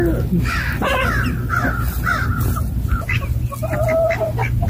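Backyard hens calling: a series of short, harsh squawks and clucks, then one longer held call near the end.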